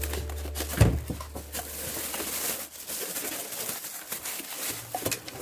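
Plastic polybag crinkling and rustling as a UPS unit is slid out of its styrofoam packing and unwrapped, with a few knocks from handling, the loudest about half a second in.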